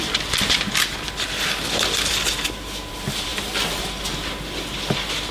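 Bible pages being leafed through on a lectern close to a microphone: a run of quick papery rustles and flicks, busiest in the first second and again about two seconds in, then softer.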